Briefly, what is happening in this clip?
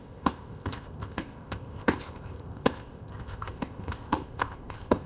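Pickleball rally.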